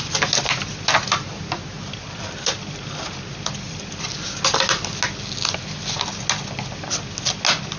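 Hands handling paper and a sheet of foam adhesive dimensionals on a craft desk: scattered light clicks, taps and crinkles at irregular intervals, over a faint steady hum.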